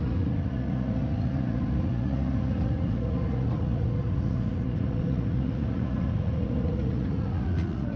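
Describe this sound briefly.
CAT 994 wheel loader's V16 diesel engine running steadily under load, heard inside the cab as a loud, constant low drone.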